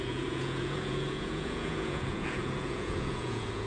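Heavy diesel truck engine of a fully loaded Mitsubishi Fuso running under load as it climbs onto a ferry's loading ramp, a steady low drone that rises and falls slightly in pitch, over a constant hiss.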